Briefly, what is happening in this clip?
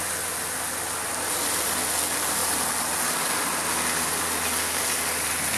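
Turkey bacon sizzling on a hot propane griddle's steel top.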